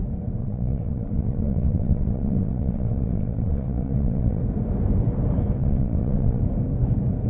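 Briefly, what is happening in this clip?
Steady low rumble of wind and road noise while descending a mountain road at speed.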